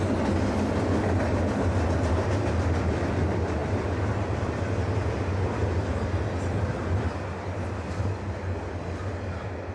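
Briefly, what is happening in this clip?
Double-stack intermodal container freight train rolling past, its wheels clicking over the rails in a steady rumble.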